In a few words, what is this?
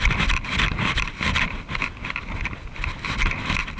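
footsteps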